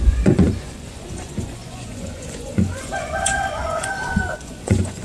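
Fingers mixing rice on a plate with soft clicks and knocks, and a drawn-out bird call of about a second and a half beginning near three seconds in.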